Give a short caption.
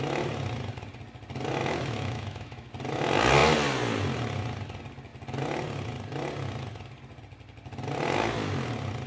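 Loncin Guerrero YF300 motorcycle's single-cylinder 300cc four-stroke engine being free-revved in a string of short blips, each rising and falling in pitch.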